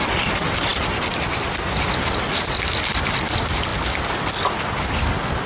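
Bearded vulture dust-bathing: a steady soft rustle and scuffle of feathers in loose soil, with many small scattered ticks and patters.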